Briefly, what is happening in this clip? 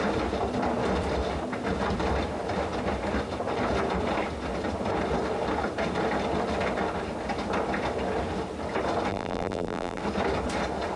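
Whirlpool Duet WFW97HEDC direct-drive front-loading washer tumbling wet towels in the main wash: water sloshing and towels slapping down in the drum over a faint motor hum.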